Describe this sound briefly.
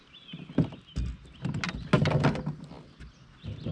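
Small birds chirping faintly throughout.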